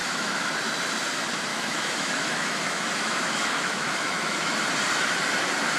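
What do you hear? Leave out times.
Rescue helicopter's turbine engines starting up: a rushing noise with a faint rising whine, growing steadily louder.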